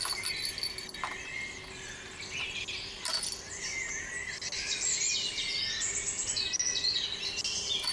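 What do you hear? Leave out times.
Several songbirds singing and chirping at once, a dense mix of short high trills and chirps, with a few sharp clicks.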